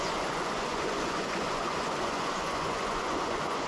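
Flowing river water, a steady even rush with no breaks.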